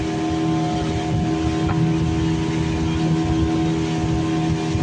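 Speedboat engine running steadily at speed, a constant drone under the rush of water and wind past the hull.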